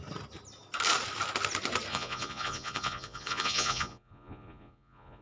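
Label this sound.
bird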